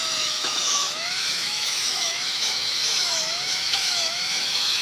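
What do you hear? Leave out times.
Hand-held corded electric drill running continuously, its motor pitch dipping and rising as the load on the bit changes, over a steady hiss.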